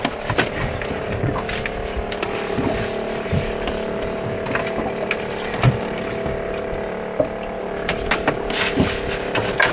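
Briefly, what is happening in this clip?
Small fishing boat's engine running with a steady hum.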